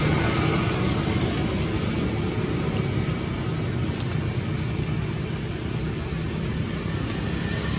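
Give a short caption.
Motor vehicle traffic.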